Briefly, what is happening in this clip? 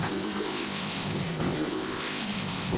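Small car engine idling.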